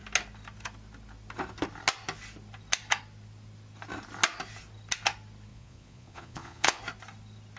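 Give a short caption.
Sharp plastic clicks, about ten at uneven spacing, from the Sony PlayStation 1's disc-lid latch and open-button parts being snapped back together and tried. The release latch is working again.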